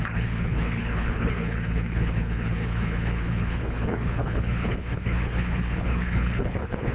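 Engine of a moving road vehicle running steadily, heard from inside the cabin with road and wind noise through the open window. The sound cuts out completely for a split second near the end.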